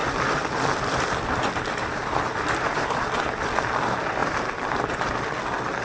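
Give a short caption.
Fat-tyre electric mountain bike rolling over a coarse gravel road: a steady rumble and crunch of the tyres on the gravel with wind rushing over the microphone, and an occasional knock from a bump.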